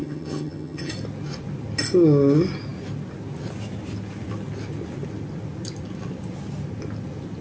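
A person eating from a plate: a few faint clicks of cutlery against a steady low hum, and a short hummed 'mmm' whose pitch dips and rises again about two seconds in.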